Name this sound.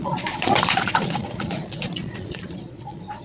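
pouring water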